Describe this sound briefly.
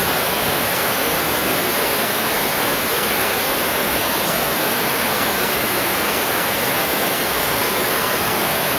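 Heavy rain falling steadily, an even hiss with no breaks or thunderclaps.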